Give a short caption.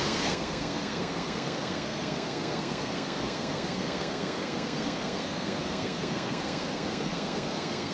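Water rushing down a waterfall and over rocks, a steady hiss.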